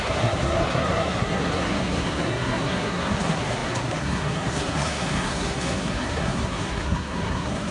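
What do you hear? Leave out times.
A John Deere tractor's diesel engine running steadily as the tractor drives through shallow lake water, its tyres splashing, growing slightly fainter as it moves away.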